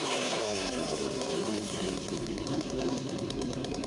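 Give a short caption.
1970s Alpina 90cc two-stroke chainsaw starting on the pull and running.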